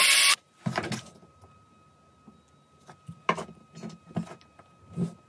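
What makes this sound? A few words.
power tool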